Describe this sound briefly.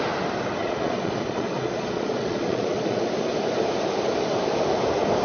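Ocean surf breaking on a beach.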